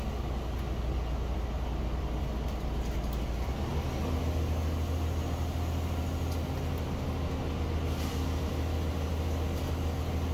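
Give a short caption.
Scania single-deck bus diesel engine under way, heard inside the cabin from the rear seats.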